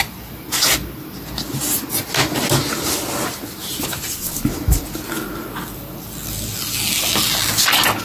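Light handling noise: scattered clicks and taps as a clear silicone phone case and a smartphone are picked up and turned over, then a short rustling hiss near the end as the protective peel-off film is pulled off the phone's screen.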